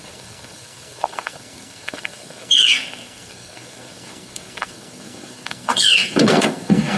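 A bird gives two short chirps that slide down in pitch, about three seconds apart. Near the end, a 1987 Chevrolet El Camino's door latch clicks and the door knocks as it is opened. This door sound is the loudest thing heard.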